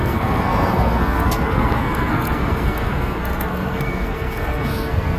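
Steady airport ambience of engine noise: road traffic and jet aircraft running, a constant rumble with a steady whine on top.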